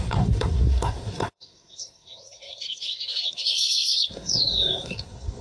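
A wooden pestle pounding on a wooden board, four sharp knocks, then birds chirping and a single falling whistled call.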